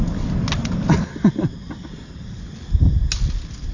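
Dry twigs and bare branches cracking and snapping as a person pushes and steps through brush, with rustling and low bumps from handling.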